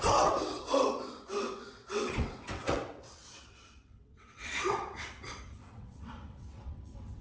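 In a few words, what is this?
breathing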